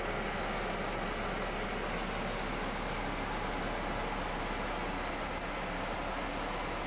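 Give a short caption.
Steady, loud running noise inside the cab of a Pierce pumper fire engine, the parked truck's machinery and ventilation running continuously with faint steady tones in it.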